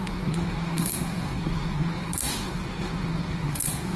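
Pet nail clippers snipping a cat's claws: three sharp clips, roughly a second and a half apart, over a steady low hum.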